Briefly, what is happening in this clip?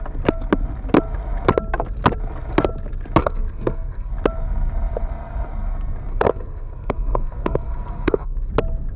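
A car driving slowly over a rough, rutted dirt track.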